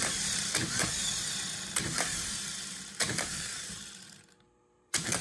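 Rebuilt GM starter motor running free on the bench off a battery charger, its sound fading steadily over about four seconds and then stopping. A few sharp clicks come over the running.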